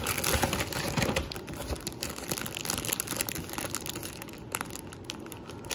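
Brown paper bag rustling, then a clear plastic bread wrapper crinkling as hands handle it: a dense, irregular crackle throughout.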